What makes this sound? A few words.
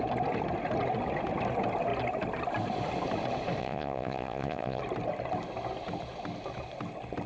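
water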